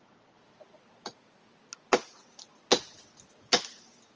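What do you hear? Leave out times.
Machete chopping into a tree branch.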